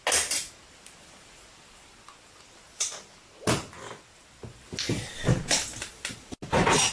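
Handling noises from the opened all-in-one PC's metal shield and parts: a few separate clicks and knocks, then a busier run of scraping and rattling from about four and a half seconds in, loudest about six and a half seconds in.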